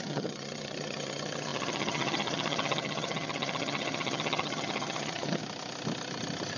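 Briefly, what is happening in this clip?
Opel Y20DTH 2.0-litre four-cylinder turbodiesel running steadily at idle.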